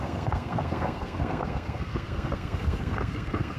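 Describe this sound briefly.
Motorcycle on the move: a steady rush of engine and road noise, with heavy buffeting on the microphone.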